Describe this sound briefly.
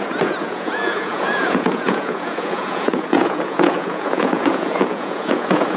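Distant aerial fireworks display: a dense, irregular run of sharp bangs and crackles.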